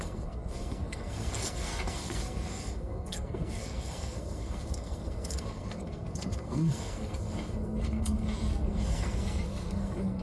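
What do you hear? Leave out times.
A man chewing and biting into a cheesesteak sandwich.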